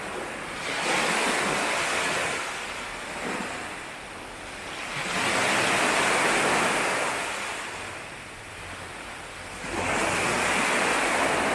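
Sea waves breaking on a shore: three washes about four to five seconds apart, each swelling up and fading away over a couple of seconds.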